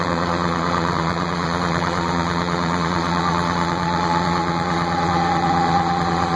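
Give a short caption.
Vehicle engine idling steadily.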